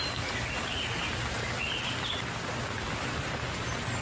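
Steady rain falling, with a few short bird chirps over the first two seconds or so.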